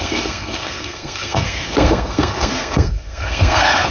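Rustling and handling of a play yard's folding fabric-covered mattress pad being lifted and unfolded, with a few sharp knocks as its stiff panels flop against each other and the frame.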